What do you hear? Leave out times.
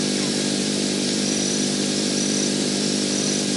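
Night ambience.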